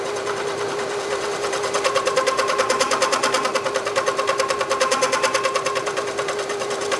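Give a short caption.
Machine spindle running steadily while a home-made cutter, an exhaust valve with a cutting insert, machines a valve relief pocket into a forged aluminium piston, with a constant motor hum and a dense metal-cutting chatter.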